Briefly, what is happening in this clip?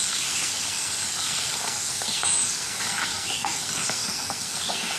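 Loose rocks and gravel crunching and knocking in an irregular string as a 2006 Ford Explorer's tyres creep slowly over a rocky dirt trail. Birds chirp faintly.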